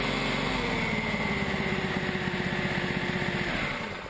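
Single-cylinder GX200-clone engine running steadily, spinning a belt-driven 3D-printed Roots supercharger, with a faint high whine over the engine note. About four seconds in, the engine slows and dies away as it is shut off.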